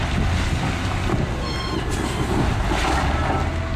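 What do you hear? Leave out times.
Diesel engines of a wheel loader and a dump truck running steadily, with a few sharp hisses of air like air-brake releases.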